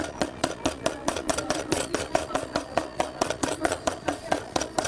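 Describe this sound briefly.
Metal meat mallet pounding a veal escalope flat under cling film on a wooden chopping board, flattening it for schnitzel.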